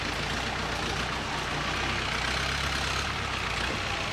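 Off-road jeep's engine running with a steady low rumble, heard close by over a constant hiss.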